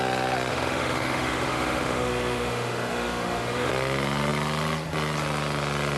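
Eicher tractor's diesel engine running hard under load in a tractor tug-of-war, its pitch rising slightly about four seconds in.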